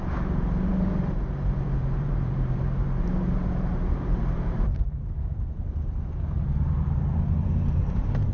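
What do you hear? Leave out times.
A 2000 Ford Mustang GT's 4.6-litre V8 with Flowmaster 40 Series mufflers, heard from inside the cabin while driving with the under-hood insulation fitted.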